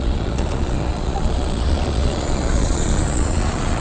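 Steady outdoor background noise, a low rumble with an even hiss over it, with no distinct events.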